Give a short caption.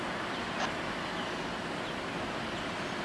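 Freight train of hopper cars rolling past, a steady rumble, with a few faint short high squeaks.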